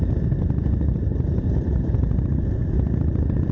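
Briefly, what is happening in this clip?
Harley-Davidson V-twin motorcycle engines running steadily at low speed as several bikes pull away together.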